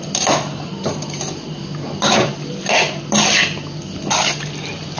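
Metal spoon scraping and knocking against a metal kadai as raw chicken pieces, onion and spices are stirred together, about six separate strokes. The burner is not yet lit, so the mix is being stirred cold and there is no sizzle.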